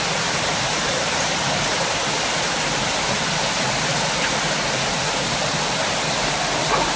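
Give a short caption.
Steady rush of running water: an even hiss that holds without change.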